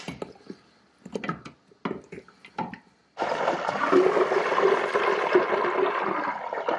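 A wooden spoon knocks and scrapes a few times against the stainless-steel Instant Pot insert among chunks of solid beef tallow. About three seconds in, this gives way to a steady bubbling: the tallow, melted with about a cup of water and salt, is boiling in the pot on the sauté setting during wet-method rendering.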